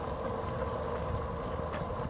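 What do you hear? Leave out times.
Riding noise picked up by a camera mounted on a moving bike: a continuous rumble with frequent rattling clicks and knocks, over a steady hum that barely changes pitch.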